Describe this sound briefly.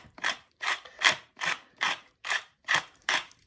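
Hand-twisted pepper mill grinding mixed peppercorns.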